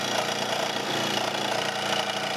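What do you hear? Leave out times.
Scroll saw running steadily, its reciprocating blade cutting through a 2x4 along a traced outline.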